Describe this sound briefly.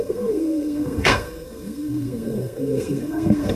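Domestic pigeons cooing in a steady run of rising-and-falling coos.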